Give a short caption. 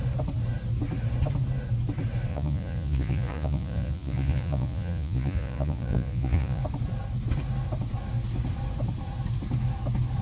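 Woodbury, Booth & Co horizontal steam engine running steadily.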